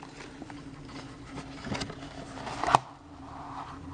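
Cardboard packaging being handled, with light taps and a short tearing rip that builds to a sharp finish about three seconds in, as a paper pull-tab is torn off an Apple Watch box. A faint steady hum lies underneath.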